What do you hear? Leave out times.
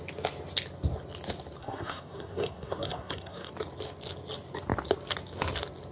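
Person eating pizza close to the microphone: crunchy bites into the crust and steady chewing with small wet mouth clicks.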